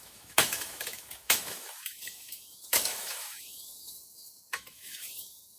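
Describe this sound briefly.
Irregular sharp knocks of a blade chopping at bamboo, with the rustle of dry bamboo stalks and leaves between the blows.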